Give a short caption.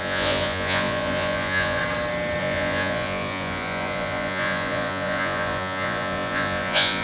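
Electric hair clippers running with a steady buzz while cutting hair, with scattered small clicks.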